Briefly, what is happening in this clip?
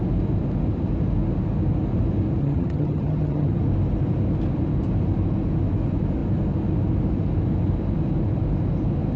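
Steady, loud low cabin noise inside an Airbus A320 airliner: engine noise and rushing airflow heard from a window seat during the descent on final approach.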